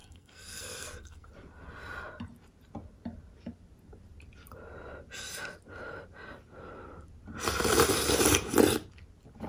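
Eating ramyeon noodles: soft chewing and small clicks of utensils, then a loud slurp of noodles lasting about a second, starting near the end.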